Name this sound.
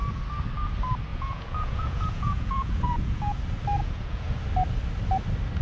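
variometer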